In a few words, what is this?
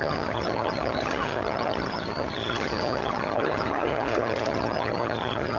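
reeds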